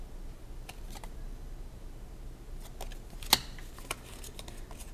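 Uno cards being slid off a held deck and flipped over by hand: scattered light clicks and snaps, the sharpest one about three and a half seconds in.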